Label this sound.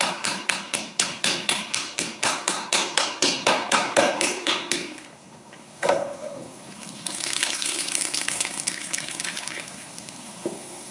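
tapping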